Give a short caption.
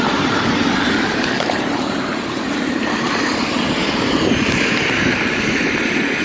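Steady outdoor background noise.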